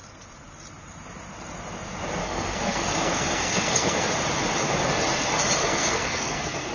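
A passing vehicle: a steady, pitchless rumble swells from about one and a half seconds in, holds loud for a few seconds, then fades near the end.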